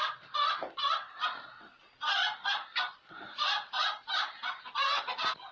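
Farmyard fowl calling in a fast run of short, harsh calls, about four a second, with a brief pause about two seconds in.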